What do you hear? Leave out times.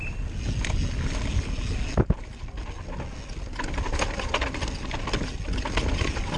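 Cross-country mountain bike riding fast over rough dirt and rock: steady wind noise on the microphone over the rumble and rattle of the tyres and the bike.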